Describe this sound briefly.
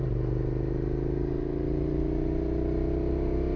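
Suzuki Gladius 400's V-twin engine under way on track, its pitch climbing under acceleration and dropping back at gear changes and lift-offs several times.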